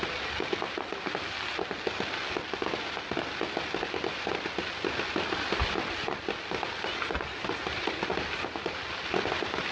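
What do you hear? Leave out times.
Fireworks display.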